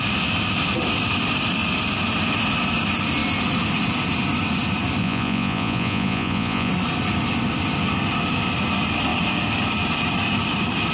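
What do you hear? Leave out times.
Automatic band saw blade sharpener running, its grinding wheel giving a steady grinding hiss on the blade's teeth. It has a few louder, brighter spells.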